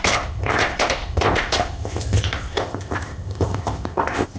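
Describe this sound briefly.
Yorkshire terrier chewing a plastic bottle: irregular crinkling and crackling of the plastic, coming in short runs.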